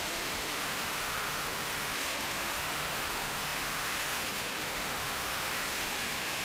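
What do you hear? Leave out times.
Honda Fireblade's inline-four engine under way, its pitch climbing slowly as the bike gathers speed.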